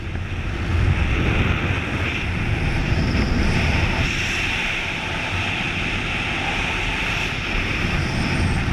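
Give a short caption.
Helicopter flying overhead, heard from a person hanging on a longline beneath it: a steady, loud rush of rotor and turbine noise mixed with wind buffeting the helmet-mounted microphone.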